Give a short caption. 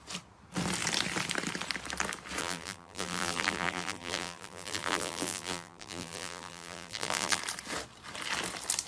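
Slime squeezed and kneaded by hands, a dense run of crackling and popping.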